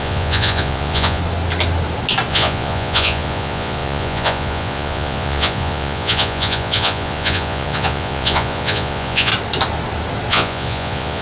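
Computer keyboard keystrokes typed at an uneven pace while entering a login, with one sharper keystroke near the end.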